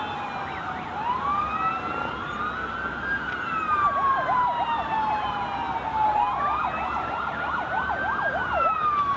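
Several emergency vehicle sirens sounding at once: slow wails that rise and fall, overlapped twice by a fast yelping warble. The sound cuts in and out for a moment at the very start.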